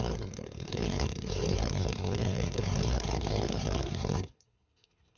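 Jam jar valveless pulse jet running: fast, low pulsing buzz of resonant combustion bursting through the lid's single hole, which cuts off suddenly about four seconds in when the burn ends. The run is a working pulse jet, only a short one.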